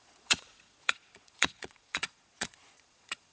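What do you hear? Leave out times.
A small hatchet chopping a wooden stick against a tree stump.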